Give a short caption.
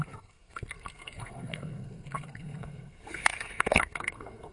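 Water sloshing, gurgling and splashing close around the camera.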